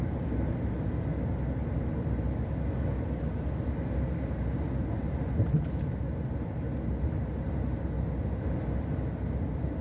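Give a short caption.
Steady engine and tyre noise heard from inside a vehicle cruising at highway speed.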